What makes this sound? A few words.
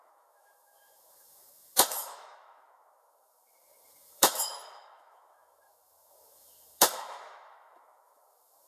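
pistol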